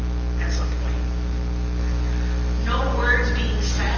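Steady low electrical mains hum, with a woman's speech that pauses for about two seconds and resumes near the end.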